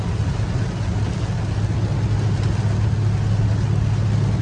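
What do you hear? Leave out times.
Steady engine and road rumble heard from inside a car driving through heavy rain, with the hiss of rain on the car and of tyres on the wet road.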